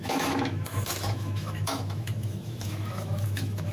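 Metal cookware clattering at a gas stove: an aluminium kadai and utensils knocking, with a loud clank about half a second in, a shorter one near two seconds, and small clinks between, over a steady low hum.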